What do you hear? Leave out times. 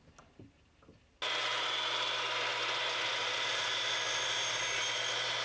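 A few knocks and clatter as the board is clamped to the fence.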